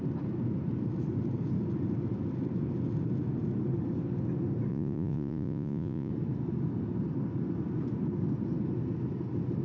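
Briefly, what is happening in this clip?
Steady roar inside the cabin of a Boeing 737-800 in the climb after takeoff, heard at a window seat over the wing: the CFM56-7B engines and airflow make a deep, even noise with a faint steady hum on top.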